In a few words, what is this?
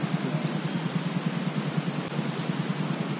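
insect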